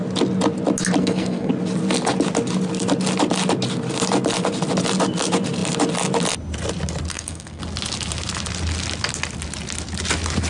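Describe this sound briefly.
Hands pressing, stretching and squeezing slime, giving sticky crackling and popping sounds in a run of short clips.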